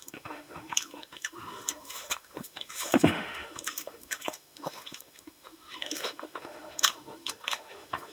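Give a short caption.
Close-miked chewing and biting of food, a dense run of small clicks and smacks.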